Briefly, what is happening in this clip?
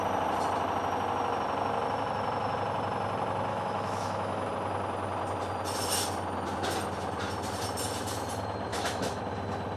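Hoover Dynamic front-loading washing machine with its drum spinning down: a steady motor hum and a whine that slowly falls in pitch and fades.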